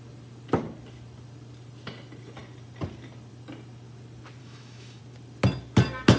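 Metal kitchen utensils knocking and clinking: a few scattered knocks, then three quick, sharp, ringing metallic clinks near the end.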